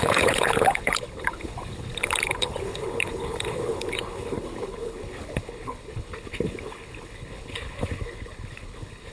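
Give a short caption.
Pool water splashing and lapping against a camera held at the surface.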